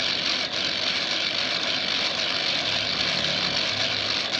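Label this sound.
blower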